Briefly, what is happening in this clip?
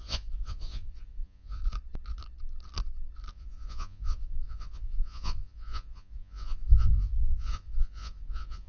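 An eastern lubber grasshopper chewing a leaf.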